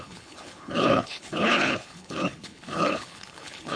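A live pig, slung upside down from a carrying pole, squealing and grunting over and over in distress, a cry about every half second with a longer, louder squeal near the end.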